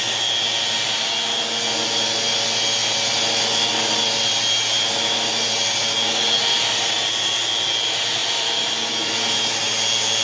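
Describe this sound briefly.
Electric sander running steadily on a wooden tabletop, a continuous whir with a high whine over it.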